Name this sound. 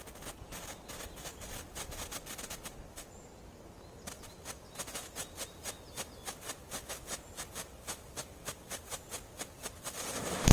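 firecracker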